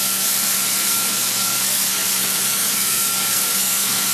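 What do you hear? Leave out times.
Steady hiss with a faint low hum and a thin, steady high whine underneath: a single-engine light aircraft's piston engine and propeller running at low power while it taxis onto the runway, heard in the cockpit.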